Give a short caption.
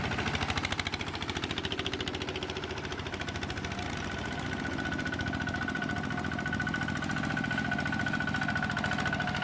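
Two-wheel walking tractor's single-cylinder diesel engine running hard with a rapid, regular chugging beat as it pulls a loaded trailer through deep mud.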